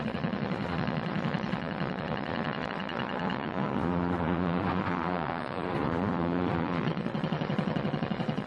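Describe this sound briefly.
NPK E208 hydraulic breaker on an excavator hammering a road's pavement, a fast, continuous train of blows.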